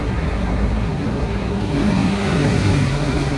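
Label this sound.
road traffic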